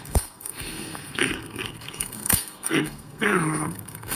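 Fingers picking at the shrink wrap on a plastic Blu-ray case, with two sharp clicks about two seconds apart. Short wordless vocal sounds come between and after them.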